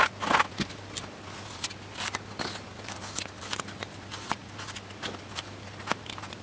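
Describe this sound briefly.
Balsa wood block being cut by hand with a small blade.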